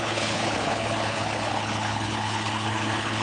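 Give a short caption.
Plasser ballast tamping machine working the track: a steady diesel engine drone with a low hum that swells and eases in repeated cycles as the tamping unit works the ballast, with a few brief sharp hisses.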